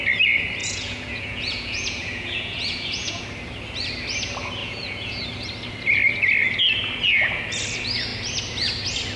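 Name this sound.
bird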